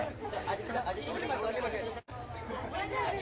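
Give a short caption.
Chatter of many people talking at once in a crowded room, voices overlapping without any single speaker standing out.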